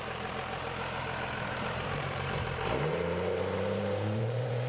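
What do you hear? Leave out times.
Dodge Ram's Cummins turbo-diesel idling.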